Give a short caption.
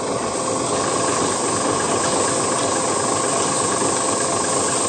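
Narrow-gauge steam locomotive moving off slowly.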